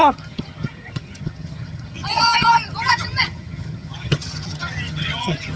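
Shouted calls from players on a soccer pitch, high and unclear, with one sharp thud of a soccer ball being kicked about four seconds in.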